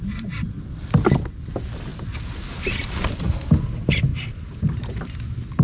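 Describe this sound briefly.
Kayak afloat on the sea: a steady low rumble of wind and water against the hull.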